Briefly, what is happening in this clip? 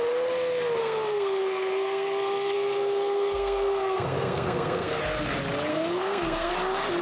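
Drag race car's engine held at high revs on the starting line, with tyre squeal.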